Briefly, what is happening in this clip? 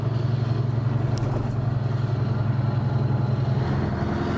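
Scania V8 truck engine running under way, heard from inside the cab: a deep, steady drone whose pitch and loudness step up and down a few times as the truck drives on.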